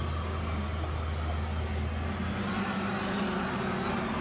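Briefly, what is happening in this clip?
C5 Corvette's small-block V8 running steadily at low speed through its quad exhaust as the car creeps past close by.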